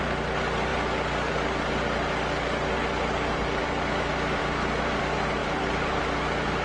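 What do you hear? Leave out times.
Engine running steadily with a constant hum, typical of fire apparatus at a fire scene.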